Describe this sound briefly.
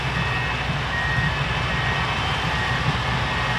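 Heavy diesel vehicle engine running steadily.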